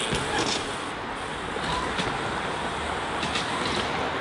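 BMX bike landing a box jump on skatepark ramps, with two sharp knocks in the first second, then a steady rush of tyres rolling and air moving past, with a few light clicks.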